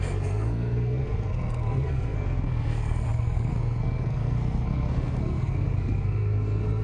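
Kawasaki Z900's inline-four engine running at low revs while the motorcycle rolls slowly, its pitch rising and falling a little with small throttle changes.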